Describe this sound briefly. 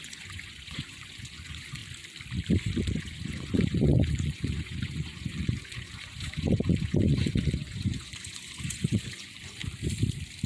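Muddy water trickling and running down a shallow dirt channel, a steady hiss of flowing water.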